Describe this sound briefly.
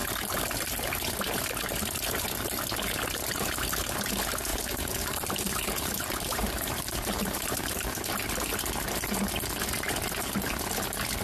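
Steady rain falling, with many small irregular drop hits and drips ticking through the even hiss.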